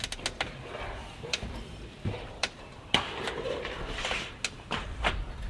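Scattered light metallic knocks and clicks of a long steel standing seam roof panel being pushed up onto the roof, laid down and lined up at the eave.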